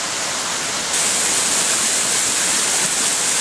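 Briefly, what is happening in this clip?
Steady rush of falling water from a waterfall in a rocky gorge, an even hiss with no separate splashes.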